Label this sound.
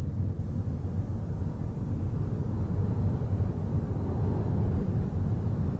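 room tone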